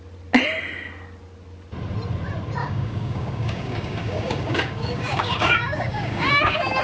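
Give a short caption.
A young child playing with a plastic toy truck.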